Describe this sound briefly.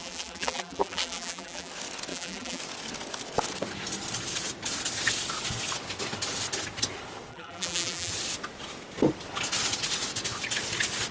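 Paper towels and a cloth rag rustling and crinkling as gloved hands wipe rust-remover residue off metal vise parts, with scattered light clicks of the parts being handled.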